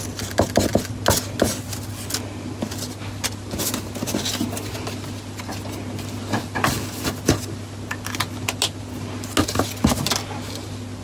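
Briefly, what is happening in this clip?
Pens and paper cut-outs handled on a tabletop: scattered clicks and taps with paper rustling.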